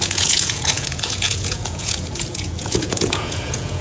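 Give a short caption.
Clear plastic shrink-wrap crinkling and tearing as it is peeled off a small cardboard box, in irregular crackles and rustles.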